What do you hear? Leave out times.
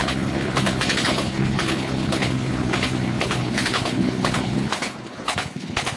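Full-automatic machine-gun fire from a firing line that includes an MG34 fired prone off its bipod. Scattered shots and short bursts come first.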